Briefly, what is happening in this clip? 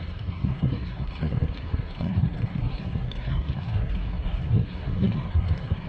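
Wind buffeting the microphone and road rumble while cycling, a steady low rumble that flickers irregularly.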